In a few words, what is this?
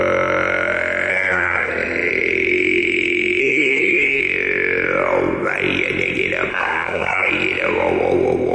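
didgeridoo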